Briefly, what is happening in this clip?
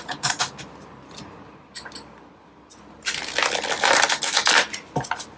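A small deck of cards being shuffled by hand: papery riffling and card-edge clicks in two spells.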